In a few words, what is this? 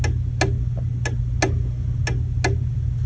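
wall clock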